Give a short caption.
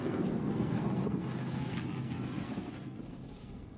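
Wind buffeting the microphone over the splash and rush of water as a small dinghy moves through choppy harbour water.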